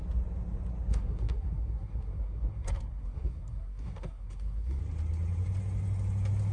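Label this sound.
car engine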